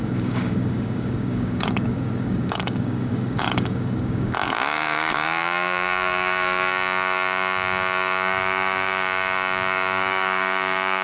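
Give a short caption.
E.D. Comp Special 2 cc model diesel engine, a long-stroke sideport design from about 1948, being hand-started by its 9x6 propeller. A few single sharp clicks are heard.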